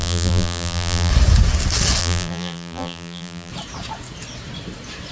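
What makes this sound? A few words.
chicken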